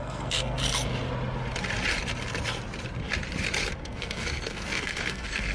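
Paper fast-food bag rustling and crinkling as a hand digs into it, with chewing. The crackles are irregular and thicken from about two seconds in.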